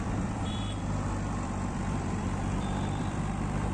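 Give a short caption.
Farm tractor's diesel engine running steadily under load while hauling a loaded trolley through mud.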